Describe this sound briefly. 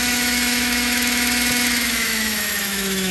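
Roban EC130 800-size scale RC helicopter on its pad, its motor and rotors running at a steady whine.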